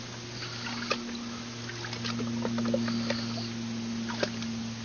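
Water sloshing and splashing as a plastic gold pan is dipped and tilted in a tub of water, washing the lighter sand out over its rim down to the black sands, with scattered small splashes and clicks over a steady low hum.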